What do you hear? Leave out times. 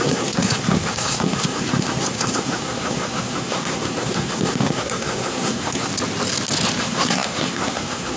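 Guinea pig chewing leafy greens: faint, rapid crunching, with a few louder clicks and rustles of the paper the food lies on.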